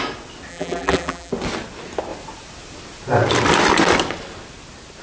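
Handling noise from carried gear and clothing: a few scattered knocks and light clatter, then a louder rustling scuff lasting about a second, close to the microphone.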